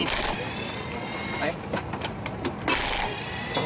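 Cordless impact wrench on a rally car's wheel nuts, running in two short bursts about three seconds apart.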